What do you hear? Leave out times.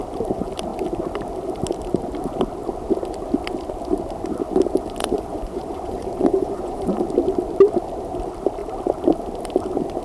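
Underwater sound picked up by a camera filming a coral reef: a steady muffled rumble with gurgling of water, broken by scattered sharp clicks.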